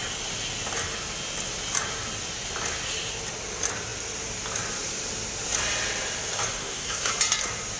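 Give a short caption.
Semi-automatic tube filling and sealing machine running.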